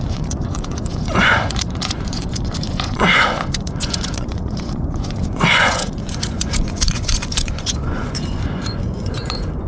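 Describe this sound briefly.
Climbing rack of carabiners and cams jangling and clicking on the harness as the climber moves up the crack.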